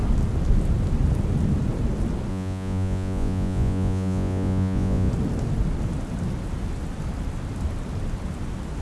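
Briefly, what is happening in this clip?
Steady rain with thunder rolling several times. One peal is short and sharp.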